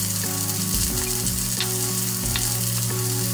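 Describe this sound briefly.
Chicken thigh sizzling steadily in a frying pan with green beans, with butter and lemon juice melting into the pan fat.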